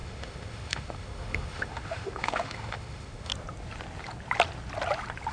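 Shallow water being stirred by wading legs: scattered small splashes and drips, a little louder about four and a half seconds in and near the end.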